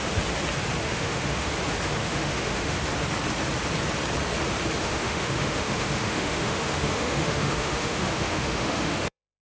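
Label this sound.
ambient noise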